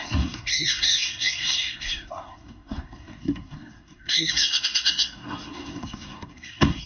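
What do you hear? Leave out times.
Budgerigars squawking and chattering, a steady stream of short, quick high chirps and warbles in overlapping clusters.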